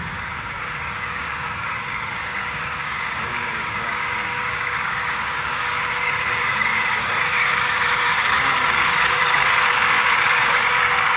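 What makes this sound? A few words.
model locomotive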